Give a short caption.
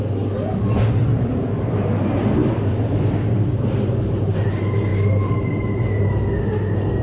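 Ghost train ride car rolling along its track with a steady low rumble and hum and occasional knocks.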